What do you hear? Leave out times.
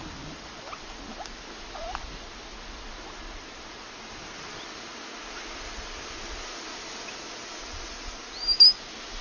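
Patagonian mara giving a few short, faint rising squeaks over a steady background hiss.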